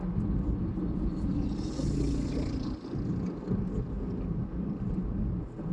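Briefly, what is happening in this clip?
Perodua Bezza driving on a city road: a steady low rumble of engine and tyre noise.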